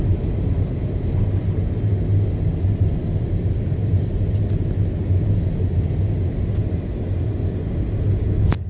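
Steady low rumble of a car's engine and tyres heard from inside the cabin while driving slowly on a rough, narrow road. Near the end a sharp click, and the sound drops away suddenly.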